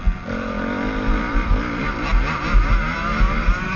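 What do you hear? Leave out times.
Honda CRF250 motocross bike's four-stroke single-cylinder engine revving up and falling back again and again through the gears as it is ridden hard on a dirt track, heard from the rider's helmet with wind buffeting the microphone.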